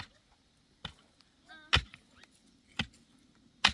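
Pickaxe striking stony earth while a foundation trench is dug by hand: five sharp blows, about one a second. A short voice sounds just before the second-loudest blow, about two seconds in.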